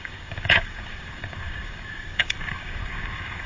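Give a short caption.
Mountain bike riding a dry dirt singletrack, recorded on a bike-mounted action camera: steady tyre, trail and rattle noise with low wind rumble.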